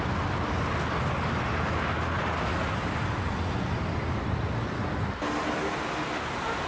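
City street traffic noise: a steady rumble of cars. The sound changes abruptly about five seconds in, as one street recording cuts to another.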